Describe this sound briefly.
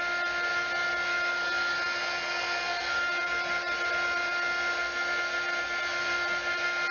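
Heat gun running steadily, its fan motor whining over the hiss of rushing air, as it blows across wet alcohol ink on an epoxy-coated tumbler.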